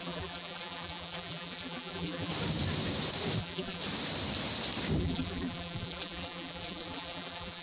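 Hail mixed with rain falling steadily on a concrete yard, a dense even hiss. Low rumbles swell up about three seconds in and again, loudest, about five seconds in.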